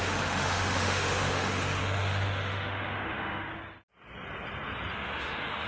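A heavy curtain-sided lorry passing close by: a low engine drone with tyre and road noise that peaks and then fades as it goes. About four seconds in the sound cuts out for a moment, then steady street traffic noise continues.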